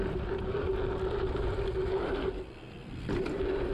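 Dirt-jump bike rolling fast over packed dirt, with tyre noise, a steady whir and wind buffeting a helmet-mounted microphone. The whir drops out about two and a half seconds in and returns, with a short knock just after three seconds.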